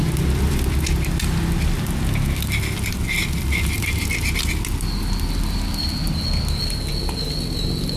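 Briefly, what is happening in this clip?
Egg and chopped onion frying in oil in a large wok, sizzling and crackling over the low rush of a gas burner. A metal spoon scrapes against the pan in a few short spells.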